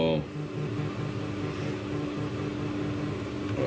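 A steady low hum, from an appliance or fan that cannot be identified, running throughout, with a man's brief 'uh' at the very start.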